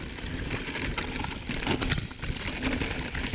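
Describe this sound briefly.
Mountain bike descending a rocky, loose-gravel trail: tyres crunching over stones and the bike rattling and knocking over rocks, with an uneven low rumble of wind on the microphone.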